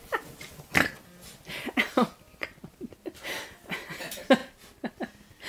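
Australian Shepherd puppy making a string of short, scattered grunting vocal sounds, each falling in pitch, while chewing and playing with a plush toy.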